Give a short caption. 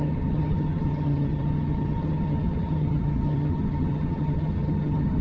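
Steady cabin noise inside an Airbus A220 moving slowly on the ground: a dense low rumble with two steady hums, one mid and one higher, running evenly throughout.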